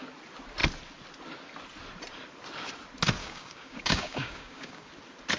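Brush being cleared with a long-handled hand tool: four sharp chopping strikes at uneven intervals.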